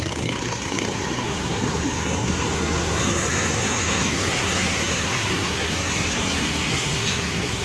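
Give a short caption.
Road traffic passing close by: heavy container trucks' diesel engines and motorcycles driving past one after another.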